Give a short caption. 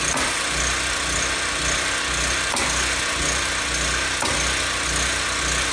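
A small engine-driven machine runs steadily with an evenly pulsing low hum.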